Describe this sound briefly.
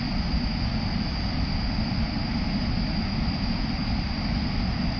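Waterfall pouring down a broad rock face into a pool: a steady rushing roar of falling water, with a steady high-pitched whine above it.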